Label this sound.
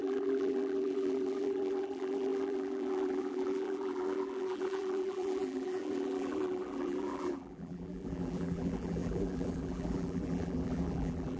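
steam whistle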